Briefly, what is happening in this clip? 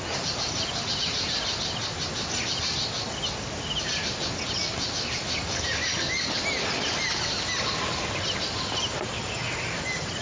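Outdoor pondside ambience: birds chirping over a steady hiss, with faint high insect-like chirring.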